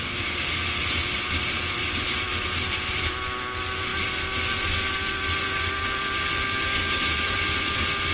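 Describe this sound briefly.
Babetta 210 moped's 50 cc two-stroke engine running under way.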